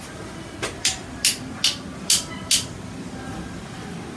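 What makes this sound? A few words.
painting tools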